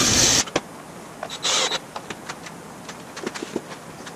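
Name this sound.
band saw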